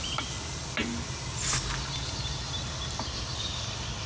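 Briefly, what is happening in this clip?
Irregular metal clicks and taps of an adjustable wrench working a metal elbow pipe fitting as it is tightened into a hydraulic cylinder port.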